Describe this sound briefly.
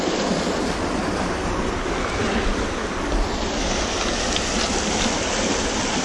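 Steady rush of fast-flowing river rapids, with wind rumbling on the microphone.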